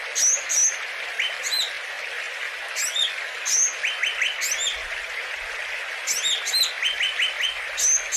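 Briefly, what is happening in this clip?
A chorus of songbirds chirping.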